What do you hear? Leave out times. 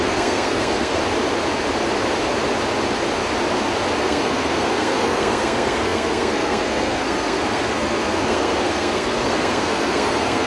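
Floodwater rushing through the open spillway gates of Kaw Dam during a flood release: a loud, steady roar of water with no let-up.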